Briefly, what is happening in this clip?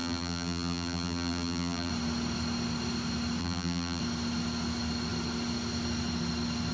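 Automated Locatelli wood lathe turning an ash baseball bat: steady machine running with a constant low hum and a high whine, under the noise of the cutting.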